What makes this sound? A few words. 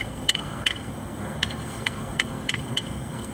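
hand tool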